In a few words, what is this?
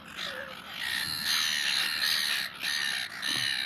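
seagull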